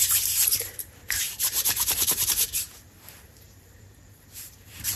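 Hands coated with paper clay rubbing in quick back-and-forth strokes, a soft hissing scrape several times a second. It comes in spells, with a small click a little after a second in and a quieter pause before the strokes return near the end.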